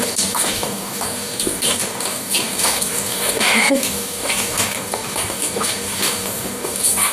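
A five-month-old puppy playing on a tiled floor: scattered light clicks and taps through the whole stretch, and one short, bark-like cry about three and a half seconds in, the loudest sound.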